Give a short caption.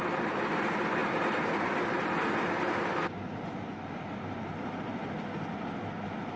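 Heavy diesel equipment working, with a Caterpillar compact track loader's wheel saw attachment grinding through concrete pavement: a dense, steady mechanical clatter. It changes abruptly in loudness and character several times.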